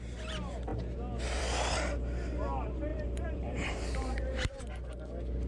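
Sportfishing boat's engine running with a steady low drone under distant voices of other anglers. There is a short rush of noise about one and a half seconds in and a sharp click a little before the end.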